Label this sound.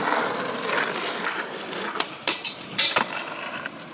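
skateboard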